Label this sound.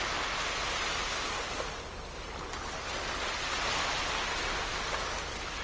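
waves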